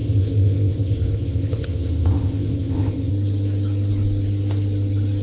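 Steady low electrical hum from the aquarium equipment under the cabinet, with a couple of faint ticks.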